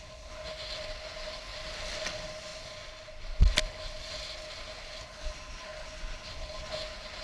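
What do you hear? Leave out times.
Wind and rushing water on an action camera's microphone as a kitesurfer rides through choppy surf.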